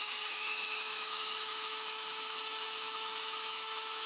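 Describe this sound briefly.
Handheld angle grinder: a few knocks and clicks as it is handled.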